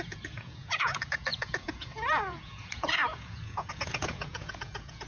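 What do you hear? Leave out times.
A young bird calling.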